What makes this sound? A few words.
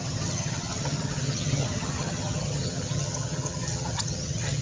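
engine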